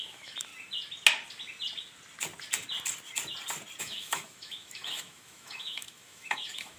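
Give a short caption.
Birds chirping rapidly and repeatedly throughout, a few short calls among them.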